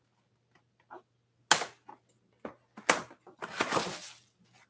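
Foam padding and cardboard packaging being pulled off a boxed e-bike: a couple of sharp snaps, a few light clicks and a longer scraping rustle about four seconds in.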